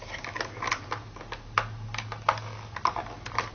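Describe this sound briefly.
Irregular clicks and taps of a plastic toy locomotive being handled with gloved hands, its shell and wheel trucks knocking and rattling.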